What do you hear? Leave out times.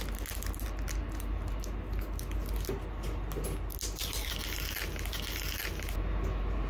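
Foil lid being peeled off a plastic yogurt pot.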